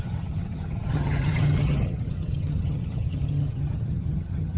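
Car engine running close by, swelling briefly about a second in before settling back to a steady low drone.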